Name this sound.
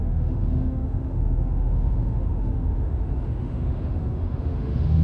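car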